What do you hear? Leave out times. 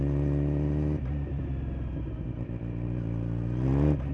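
Kawasaki Z900's inline-four engine through a LeoVince LV10 Carbon slip-on exhaust while riding. The engine pitch climbs repeatedly under acceleration and breaks off sharply at the gear changes, dropping between pulls.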